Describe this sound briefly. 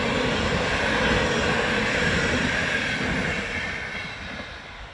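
PKP Intercity passenger train passing over a level crossing.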